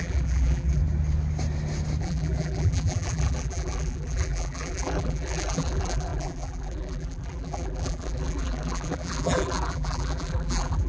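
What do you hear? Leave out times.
A hand rubbing and smearing tear mender glue over tent canvas: an irregular scratchy rubbing that comes and goes.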